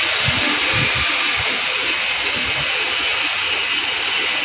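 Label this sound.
hiss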